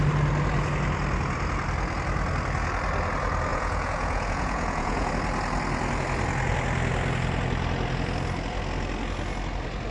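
Farm tractors' diesel engines running as they drive slowly past at close range, one towing a loaded trailer: a steady low engine hum that eases slightly near the end.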